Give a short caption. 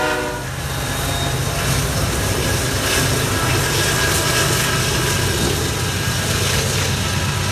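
Union Pacific freight train climbing a grade under heavy load.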